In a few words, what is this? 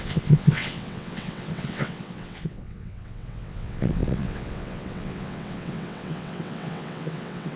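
wind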